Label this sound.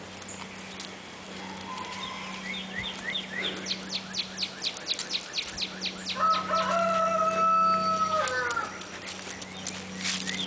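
rooster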